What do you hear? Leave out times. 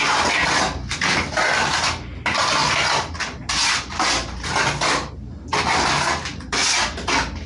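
Steel hand trowel scraping and spreading wet cement plaster over a concrete block wall, in repeated short, irregular strokes.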